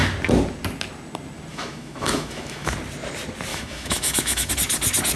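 A few sharp knocks and clicks, the loudest near the start, then a Crayola felt-tip marker scribbling fast back and forth on paper in quick, even strokes as it colours in.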